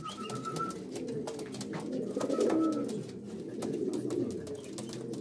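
Pouter pigeons cooing, deep swelling coos repeated every second or two by a bird courting a newly paired mate, with scattered light clicks.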